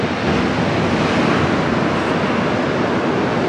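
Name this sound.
ocean surf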